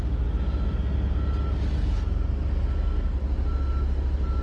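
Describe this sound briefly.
Heavy diesel dump truck backing up to an asphalt paver.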